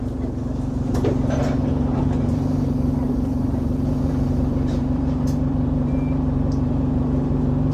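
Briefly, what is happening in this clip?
Alexander Dennis Enviro200 Dart single-deck bus heard from inside the saloon.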